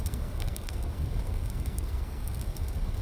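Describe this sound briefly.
Low steady rumble with sparse sharp crackles and clicks scattered through it, an ambient outro texture rather than a tune.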